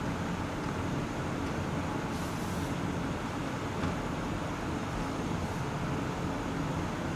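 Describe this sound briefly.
Steady roar of commercial kitchen ventilation running.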